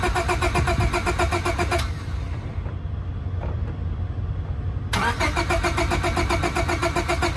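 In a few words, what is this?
car engine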